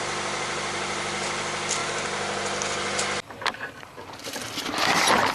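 Toyota 86's 2.0-litre flat-four boxer engine idling steadily. About three and a half seconds in it cuts off abruptly, giving way to scattered clicks and rustling of handling.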